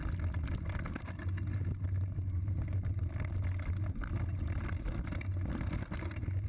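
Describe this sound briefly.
Mountain bike riding a rough dirt trail, heard through a GoPro HD2 mounted at the saddle: a loud, steady low rumble of ground and frame noise.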